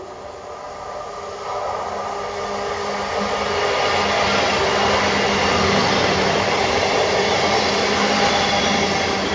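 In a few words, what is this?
train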